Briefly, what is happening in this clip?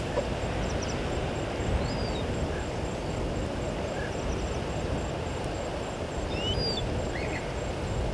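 Bush ambience.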